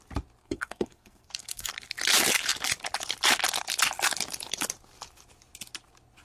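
Foil wrapper of a hockey card pack crinkling and tearing as it is ripped open, loudest about two seconds in, with light clicks and rustles of stiff trading cards being shuffled in the hands.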